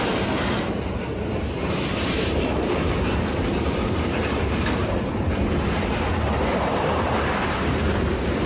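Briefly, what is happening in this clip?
A freight train of garbage container cars rolls past, its wheels rumbling steadily on the rails and clicking over the rail joints.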